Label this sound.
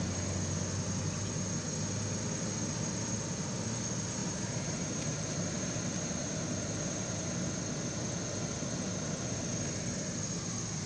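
car engine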